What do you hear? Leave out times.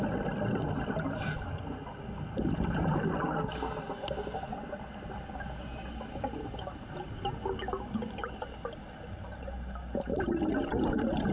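Scuba breathing heard underwater.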